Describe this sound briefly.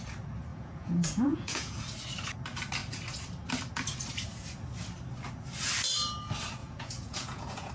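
A spoon knocking and scraping against a stainless steel mixing bowl as soft cream cheese is scooped out of a tub: a few scattered clinks and knocks.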